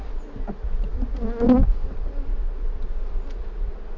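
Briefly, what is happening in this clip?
Honeybee colony buzzing steadily in an opened hive box.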